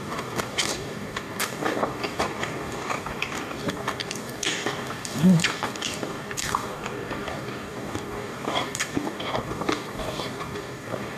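A person chewing and eating close to the microphone: irregular wet smacks and clicks of the mouth.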